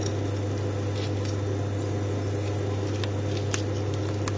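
A small kitchen knife cutting the core out of a soft poached pear half, with a few faint clicks and ticks, over a steady low hum.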